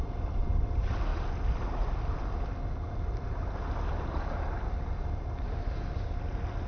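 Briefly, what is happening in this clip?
Wind buffeting the camera's microphone: a steady low rumble with a hiss over it, broken by a few brief knocks.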